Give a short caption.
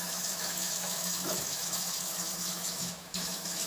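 Steady hiss and sizzle from a steel pot of coconut milk, water and turmeric heating over a gas burner.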